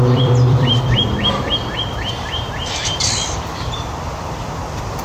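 A bird calling a run of about a dozen short, evenly repeated chirps, about three a second, over steady outdoor background noise. A low steady hum fades out in the first second or so.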